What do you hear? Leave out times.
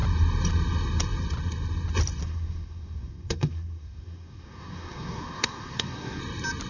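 Film soundtrack: a low sustained drone fading away, with scattered soft clicks and taps of a camcorder being handled.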